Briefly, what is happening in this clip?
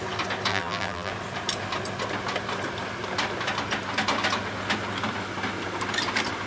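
Hitachi Zaxis 200 excavator's diesel engine running steadily as the machine digs.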